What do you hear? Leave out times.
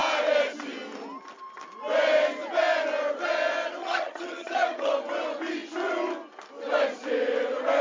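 A team of football players shouting and chanting together in a victory celebration, in loud repeated bursts of many voices at once.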